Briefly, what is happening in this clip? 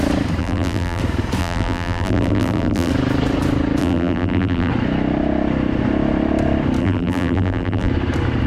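Dirt bike engine running hard on a trail ride.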